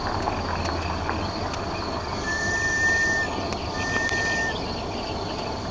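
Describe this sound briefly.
Crickets chirping steadily.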